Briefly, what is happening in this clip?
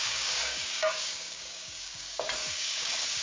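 Chunks of mutton sizzling as they fry in a hot pot, with a wooden spoon knocking and scraping against the metal as they are stirred.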